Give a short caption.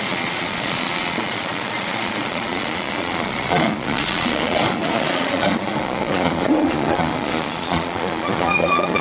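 LMS Stanier Class 5 4-6-0 steam locomotive moving slowly along the track.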